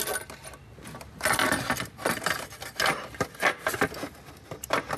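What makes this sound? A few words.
valve cover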